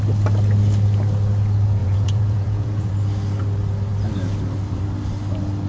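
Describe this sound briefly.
A small boat motor running with a steady hum.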